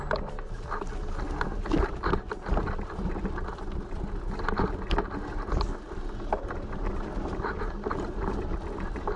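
Mountain bike riding over a dirt trail: tyres crunching on the ground and the bike rattling over bumps, with frequent short clicks and knocks, under a steady rush of wind noise on the microphone.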